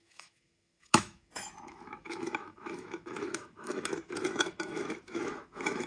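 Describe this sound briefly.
Sticky clear glitter slime making a few sharp pops and clicks.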